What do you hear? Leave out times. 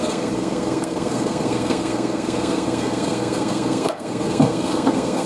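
Die grinder cutting rusted sheet metal out of a pickup's wheel well.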